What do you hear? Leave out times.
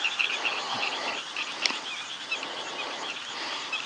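Dense, steady chorus of high, rapid chirping calls from small night creatures, frogs or insects.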